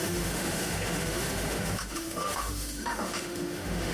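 Minced garlic sizzling in hot oil in a wok over medium-high heat: a steady frying hiss that eases somewhat about halfway through.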